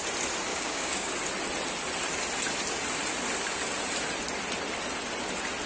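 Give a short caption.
Heavy rain falling steadily onto flooded ground and puddles, a continuous hiss dotted with scattered sharper drop taps.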